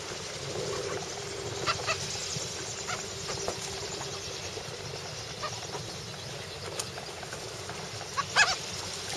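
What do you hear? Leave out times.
Gulls calling in short, harsh cries over a steady hiss, several times.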